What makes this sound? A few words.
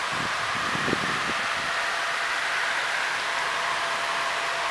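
outdoor ambience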